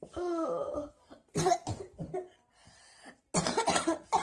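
A boy faking a cough to seem ill: a groan first, then short coughs about one and a half seconds in, and a loud fit of coughing near the end.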